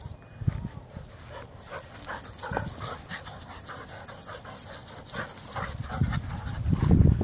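Two dogs panting quickly in short breathy strokes while tugging at a ball between them, with a louder low rumble near the end as they scuffle close by.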